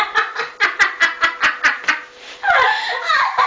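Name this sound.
laughter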